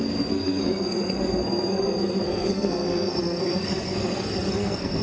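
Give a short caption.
Freight train of covered hopper cars rolling over a steel trestle bridge: a steady rumble of wheels on rail.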